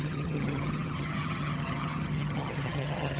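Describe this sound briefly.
Honda Grom's 125cc single-cylinder engine revving up and down repeatedly as it is ridden through stunts.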